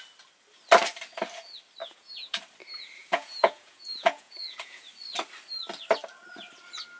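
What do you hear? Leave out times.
Boiled potatoes being mashed with a steel tumbler in a steel bowl, giving irregular soft knocks and clinks.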